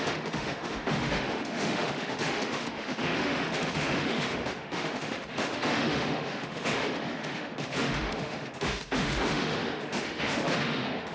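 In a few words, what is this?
revolver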